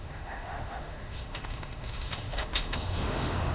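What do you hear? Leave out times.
Scattered light clicks and handling noise of a pink tubular baby rocker frame being fitted together by hand.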